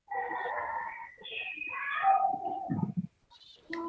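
A faint, drawn-out animal call in the background, lasting about three seconds in several held parts and dropping in pitch near the end.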